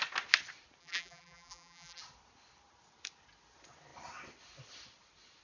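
Glossy magazine pages being turned by hand, with a burst of paper rustling and crackling in the first second and a single paper click later. A dog barks faintly in the background.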